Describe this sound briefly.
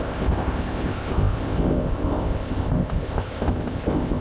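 Thunderstorm with heavy rain and low rumbling thunder.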